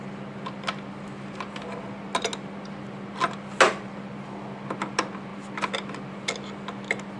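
Metal hand tools, a wrench and socket, clinking and tapping irregularly against the scooter engine's flywheel and casing, with one louder clink about three and a half seconds in. A steady low hum runs underneath.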